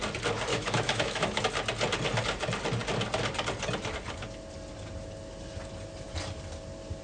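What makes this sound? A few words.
dough mixer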